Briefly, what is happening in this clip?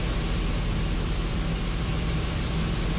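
Helicopter in flight, its turbine engine and rotor making a loud, steady drone that does not change.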